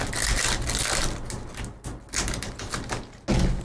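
Foil trading-card pack wrapper being torn open and crinkled by hand, a run of crackly rustling that comes in bursts, then the cards inside being handled.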